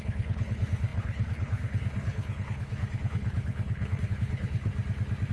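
Suzuki Boulevard C50's V-twin engine idling steadily, with an even, regular pulse from the exhaust.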